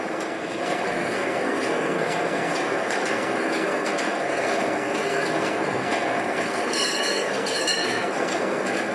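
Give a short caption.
Automatic noodle-making machine running: steady mechanical clatter from its steel dough rollers and drive.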